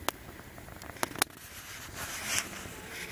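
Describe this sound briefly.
Small wood campfire crackling.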